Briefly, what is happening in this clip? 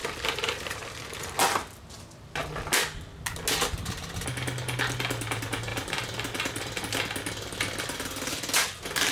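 Rapid, continuous clattering and knocking from an Impress table fan being destroyed.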